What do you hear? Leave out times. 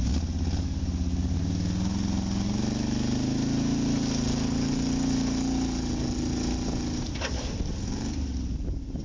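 Old Chevy pickup's engine revving hard under load as the truck ploughs through deep snow and bogs down, getting stuck.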